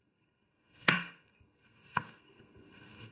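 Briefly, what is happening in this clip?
A freshly sharpened kitchen knife slicing a cucumber on a wooden chopping board.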